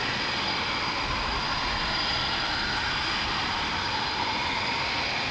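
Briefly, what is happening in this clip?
Jet aircraft engines running with a steady high whine over a dense rushing noise.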